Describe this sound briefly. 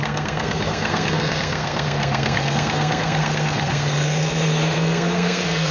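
John Deere two-cylinder tractor engine popping hard under full load while pulling a weight-transfer sled.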